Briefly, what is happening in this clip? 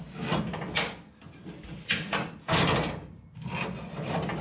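Irregular clanks, knocks and scrapes of sheet metal being handled and worked loose on an old car body.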